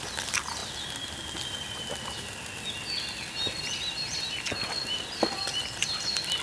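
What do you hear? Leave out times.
Birds singing high, repeated trills over outdoor background noise, with scattered sharp little clicks.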